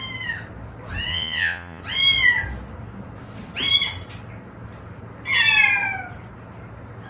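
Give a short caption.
Domestic cat meowing again and again: about fifteen short meows that rise and fall.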